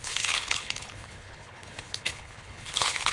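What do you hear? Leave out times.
Small clear and blue droplet embellishment beads clicking and rustling as they are scattered onto a paper journal page and pressed down by fingers.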